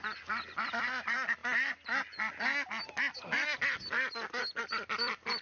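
Adult ducks quacking rapidly and without a break, about four quacks a second, as their ducklings are handled. In the last second or so a duckling peeps in short high notes.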